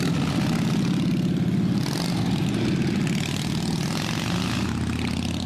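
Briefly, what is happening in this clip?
Several Harley-Davidson V-twin motorcycles running and riding off past, the engines rising in revs as they pull away, with voices mixed in.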